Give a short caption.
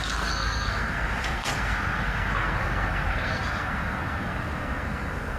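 Birds chirping now and then over a quiet, steady outdoor background.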